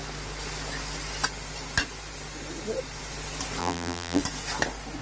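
Beef pieces sizzling in a hot pan as they are stirred with a metal spatula. The spatula clicks and scrapes against the pan twice near the start of the sound, then several more times in its second half.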